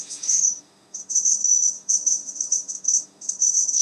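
A cat wand toy jingling with a high, shimmering rattle as it is shaken over a playing cat, in quick repeated bursts with a short break about a second in.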